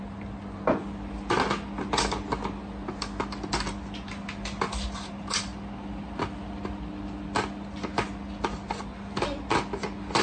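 Irregular plastic clicks and knocks from a cordless-tool battery charger and battery pack being handled and fitted together to charge, loudest in a quick cluster near the end, over a steady low hum.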